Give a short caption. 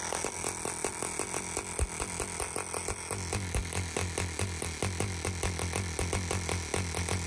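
Gordon Burford G.B. 5 5 c.c. model diesel engine running at speed on a test stand and driving a 12 x 4 nylon propeller, a rapid, even firing buzz.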